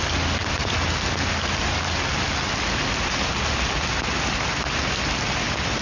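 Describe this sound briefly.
Steady rain falling on grass, with single drops ticking.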